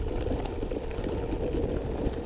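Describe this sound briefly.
Wind buffeting the microphone over the rolling noise of gravel bike tyres on rough off-road ground.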